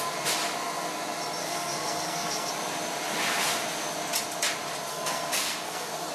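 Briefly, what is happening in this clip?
Volvo high-reach demolition excavator working: a steady drone of its diesel engine and hydraulics, with frequent sharp knocks and clanks from the demolition work.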